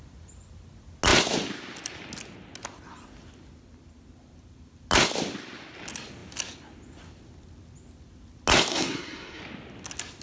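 Three shots from an M1917 Enfield bolt-action rifle in .30-06, about three and a half seconds apart, each trailing off in an echo. Between shots come a couple of sharp clacks as the bolt is worked to chamber the next round.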